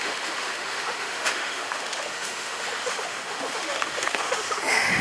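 Shallow river current running steadily over the stream bed. A hooked trout splashes at the surface near a wading angler, with a louder, low splashing rush near the end.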